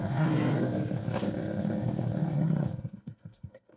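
Motorcycle engine running loudly with a quick blip of the throttle, its pitch rising and falling about half a second in, then holding steady until it cuts off abruptly about three seconds in. Light knocks and rattles follow.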